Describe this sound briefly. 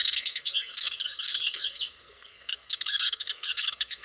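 Western kingbird calling.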